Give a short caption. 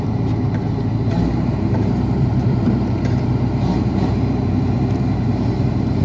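Barge-mounted Kobelco excavator pile-driving rig running with a steady low mechanical hum and no separate hammer blows.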